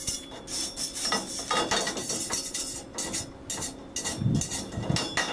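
Steel wire brush scrubbing slag off a fresh stick weld on steel square tubing: a fast run of scratchy strokes with a few heavier knocks near the end.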